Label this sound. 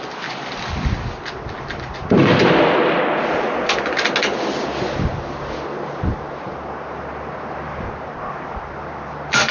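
air rifle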